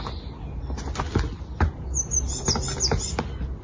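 Skipping rope slapping the paving slabs and feet stepping over it: a run of sharp, irregular clicks, the loudest a little under two seconds in. A songbird chirps in short repeated trills from about two to three and a half seconds in.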